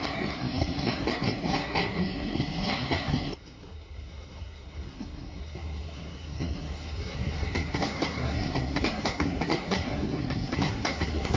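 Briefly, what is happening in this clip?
Madrid Metro 6000-series electric trains passing on the track, wheels clicking rhythmically over rail joints, in several takes that cut in and out abruptly. Later the clicking fades to a steadier rumble with a faint whine.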